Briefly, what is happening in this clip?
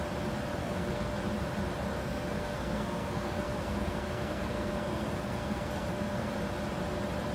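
Steady machinery hum with a few held tones, unchanging throughout.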